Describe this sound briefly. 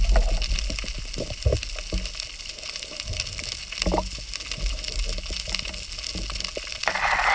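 Underwater sound from a speargun-mounted camera: a steady faint crackle of many small clicks.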